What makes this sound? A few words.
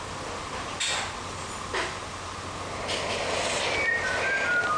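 whistling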